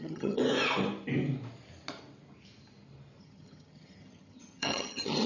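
Steel spoon scraping and clinking against a plate while scooping food, in two short bouts: about half a second in and again about four and a half seconds in, with a single click in between.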